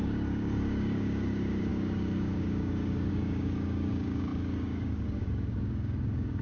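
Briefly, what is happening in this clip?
CFMoto 1000 ATV engine running continuously while riding, its pitch rising and falling gently as the throttle changes.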